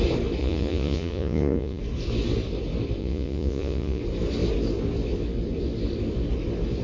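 Wind rushing over a bike-mounted camera's microphone while coasting fast downhill into a headwind: a steady low rumble that swells now and then.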